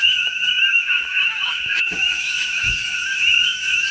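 A steady chorus of many coqui frogs calling at once, heard as a continuous high, two-pitched din with faint knocks now and then.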